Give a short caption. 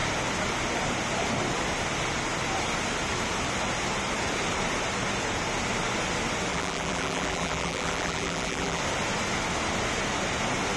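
Steady splashing hiss of water falling from a computer-controlled synchronized waterfall into its round basin.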